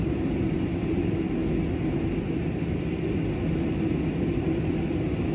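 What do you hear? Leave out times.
Steady low rumble of a Boeing 737 MAX 9 taxiing, heard inside the cabin: its CFM LEAP-1B engines running at low taxi power.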